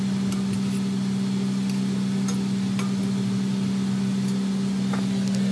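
A steady electric motor hum with a fixed pitch, with a faint sizzle of frying oil and a few small pops under it.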